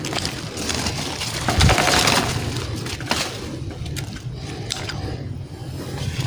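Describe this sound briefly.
Hand pruning shears snipping grapevine canes: a few sharp clicks of the blades.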